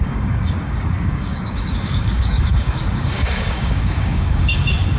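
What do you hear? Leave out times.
Outdoor ambience: a low wind rumble on the microphone.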